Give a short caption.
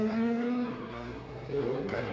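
Red Ferrari 360's V8 engine revving hard as the car accelerates away past the crowd.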